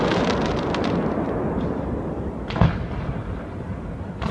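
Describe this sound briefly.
Aerial fireworks display.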